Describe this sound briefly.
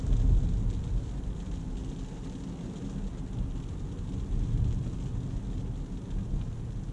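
Cabin noise of a DongFeng Forthing T5 EVO with its 1.5-litre turbo petrol engine, driving at city speed on a wet road: a steady low rumble of engine and tyres that swells and eases a few times as it drives on.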